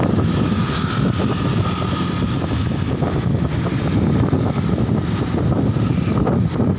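Wind buffeting the microphone of a moving motorcycle, over the steady running of motor scooter engines.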